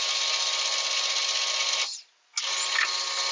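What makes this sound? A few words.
lathe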